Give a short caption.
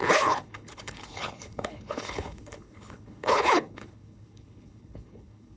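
Plastic rasping and scraping as a plastic slime container is handled.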